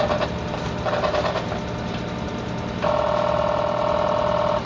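Teletype Model 37 running, its motor and mechanism clattering steadily with a fine regular beat. Short bursts of printing come near the start and about a second in, and a louder buzzing run comes about three seconds in and lasts nearly two seconds.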